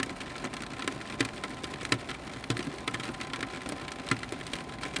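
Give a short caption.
Rain falling, an even hiss with many irregular drop taps.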